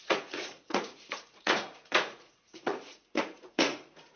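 Metal tank bottom being struck over and over, as in cutting it out with hammer blows: a quick, irregular string of sharp knocks, about two to three a second.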